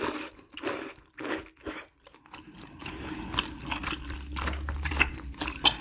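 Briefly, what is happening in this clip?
Close-miked eating of spicy hot pot soup with noodles: wet slurping from a wooden spoon and chewing.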